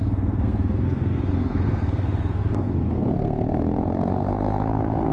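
Motorcycle engine running on the move, with a sharp click about two and a half seconds in, after which its pitch climbs steadily as it speeds up.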